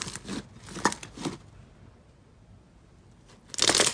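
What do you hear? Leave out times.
Hands squeezing, kneading and pressing slime, giving runs of quick wet clicks and pops as air pockets burst.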